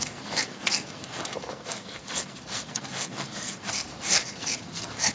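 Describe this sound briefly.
Scissors snipping through hair, one sharp snip after another.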